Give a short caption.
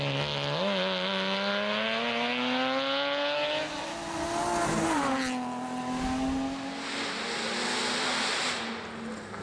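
BMW E30 3 Series rally cars driven hard one after another, engines climbing in pitch through the revs and dropping back at each gear change or lift.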